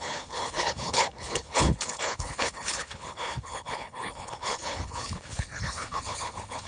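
A person panting hard in short, uneven breaths.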